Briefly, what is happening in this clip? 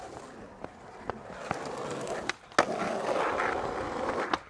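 Skateboard wheels rolling over rough pavement and concrete, rising and fading as riders pass.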